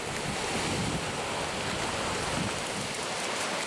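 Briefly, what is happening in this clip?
Sea surf washing steadily onto the beach, with a dog barking a few short times.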